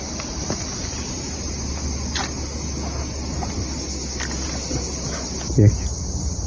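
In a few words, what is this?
egg whisking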